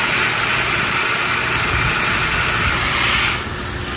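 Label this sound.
hose nozzle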